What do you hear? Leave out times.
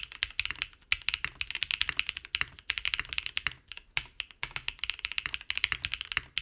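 Typing sound test of a FreeBird TKL mechanical keyboard with lubed and filmed Durock POM linear switches on a POM plate, an O-ring-mounted aluminium case and PBT keycaps. Fast continuous typing, a dense stream of keystrokes with a few brief pauses.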